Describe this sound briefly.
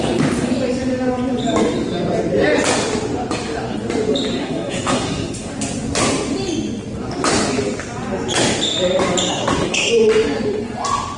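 Badminton rally.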